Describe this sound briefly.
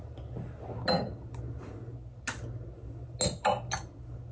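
About a dozen sharp clicks and taps at uneven intervals, from small toiletry bottles and a glass oil dropper being handled on a bathroom countertop. A low steady hum runs underneath.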